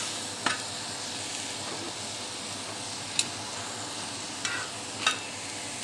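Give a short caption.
Layered daun paratha and seekh kebabs sizzling steadily on a hot griddle (tawa). A few sharp taps cut through the sizzle.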